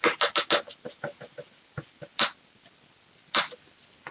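A paintbrush knocking against a hard dish while gouache paint is picked up and mixed: a quick run of light clicks, about seven a second, that thins out after a second, then two single clicks.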